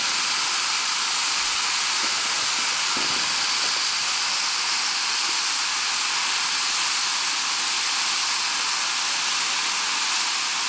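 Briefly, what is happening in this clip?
Lesli Gold Conic 95-gram gold fountain firework burning with a loud, steady hiss of spraying sparks, without crackle.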